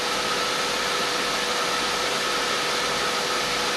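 Steady mechanical background hum with rushing air noise and a constant pitched tone, unchanging throughout.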